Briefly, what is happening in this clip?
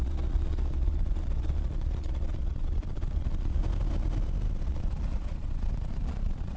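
4BT Cummins four-cylinder turbo diesel running steadily while driving, heard loud and distorted from inside the uninsulated cab of a 1971 Dodge pickup.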